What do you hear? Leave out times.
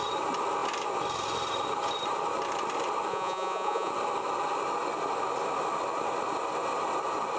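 Steady hissing roar of a propane burner heating the hot tube of a 1905 Reid two-cycle oilfield engine.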